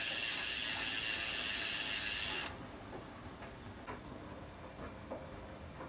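Mountain bike rear freehub buzzing loudly, its pawls ratcheting rapidly as the wheel freewheels; it cuts off abruptly about three seconds in. After that only a few faint clicks remain.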